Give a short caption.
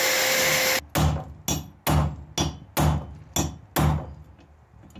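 Electric drill boring into the rusty steel blade of an old masonry trowel to drill out a rivet, its pitch dropping and climbing under load.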